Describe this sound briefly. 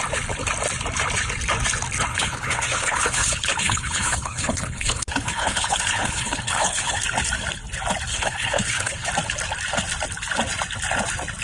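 An Airedale terrier wading through shallow seawater, its legs splashing and sloshing with each step.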